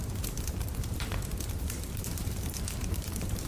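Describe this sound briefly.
Wood fire crackling: irregular pops and snaps of burning firewood over a steady low rumble.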